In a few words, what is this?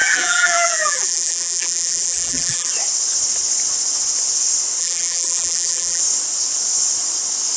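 child scream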